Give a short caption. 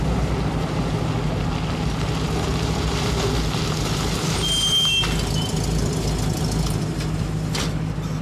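UAZ-452 van driving up over a steady engine hum.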